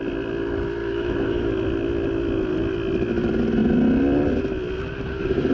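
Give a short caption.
Dirt bike engine running on a rocky off-road climb, its revs rising and falling again and again as the throttle is worked.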